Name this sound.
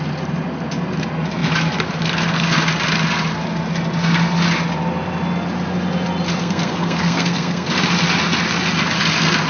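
forestry mulcher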